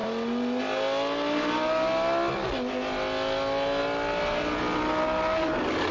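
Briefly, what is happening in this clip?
Lamborghini Gallardo Super Trofeo Stradale's V10 through a straight exhaust, heard from inside the cabin. It revs up and shifts a couple of times early on.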